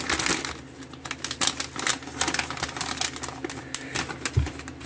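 Plastic flameless-ration-heater bag and food pouches crinkling and rustling as they are handled and packed, an irregular run of quick crackles.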